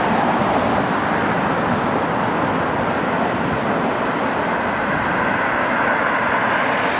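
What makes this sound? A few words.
streetcar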